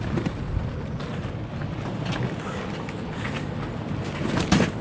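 Muffled rubbing and rustling of clothing against an action camera's microphone inside a pocket, with a few soft knocks, the loudest near the end.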